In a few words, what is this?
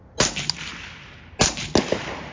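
rifle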